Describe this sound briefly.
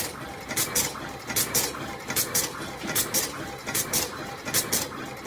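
Automatic wire-twisting terminal crimping machine running its cycle.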